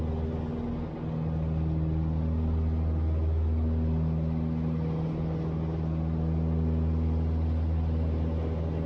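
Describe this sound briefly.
Piper Tri-Pacer's piston engine and propeller droning steadily, heard inside the cockpit, at power for a soft-field takeoff and climb-out.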